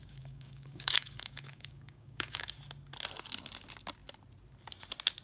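Foil wrapper of a Topps T206 baseball card pack being torn open and crinkled by hand: irregular crackles and rips, the loudest about a second in.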